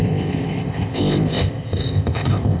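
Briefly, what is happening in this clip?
Rusty cast-iron meat grinder parts being scraped and pried with a hand tool: gritty metal-on-metal scraping with scattered sharp clicks.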